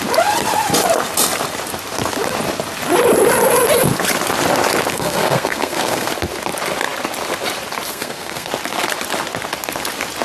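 Heavy rain pattering, with many sharp individual drops striking the tent's fabric and clear plastic windows. There is a brief louder swell about three seconds in.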